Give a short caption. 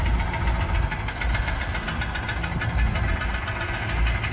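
Forklift engine running steadily on a construction site, a fast even clatter over a low rumble.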